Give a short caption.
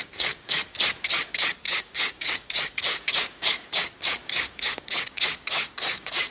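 Hand nail file rasping back and forth over a set acrylic nail extension to shape it.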